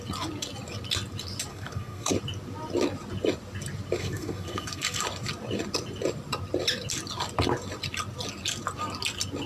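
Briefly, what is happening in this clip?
A person biting and chewing slices of raw green mango: crisp crunching made of many irregular, sharp crackles.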